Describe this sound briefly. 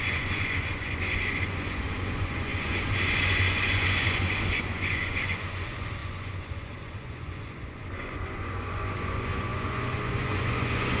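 Motor scooter riding along at road speed: wind rushing and buffeting over the microphone, over the steady hum of the scooter's engine.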